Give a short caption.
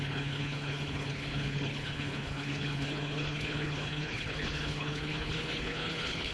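Snowmobile engine running at a steady cruising pace.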